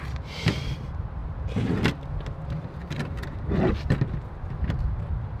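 A few scattered knocks and scrapes as a PVC potato-cannon barrel and a brick and stone tile are shifted on a folding table, over a steady low rumble.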